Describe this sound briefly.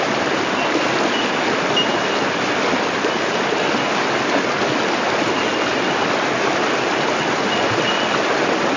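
Fast-flowing creek rushing over rocks in rapids: a steady, unbroken rush of water. Short high calls of bell miners (bellbirds) sound now and then behind it.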